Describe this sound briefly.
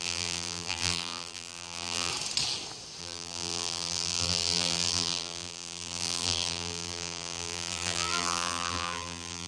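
Wind rushing over the microphone and bike tyres rolling on packed dirt while riding through a dirt-jump trail, the rush swelling and fading in waves, with a few sharp knocks.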